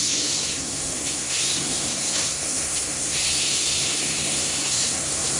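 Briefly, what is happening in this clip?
Truck-mounted carpet-cleaning extraction wand hissing steadily as it sprays and sucks water through the carpet, with a steady machine hum underneath.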